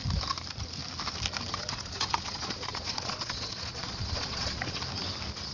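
Haflinger mare's hooves and the wooden cart's iron-rimmed wheels crunching and clopping on gravel as the horse-drawn cart moves away, with a steady high-pitched hiss underneath.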